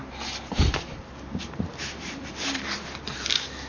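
Light scuffing and rubbing as a toddler gets down onto a tiled floor and crawls on hands and knees, with a dull thump about a second in.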